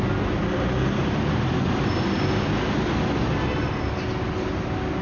Anthipolochagou Tassopoulou, Ag. Paraskevi, Greece - ano plagia in the morning
recorded with zoom h4n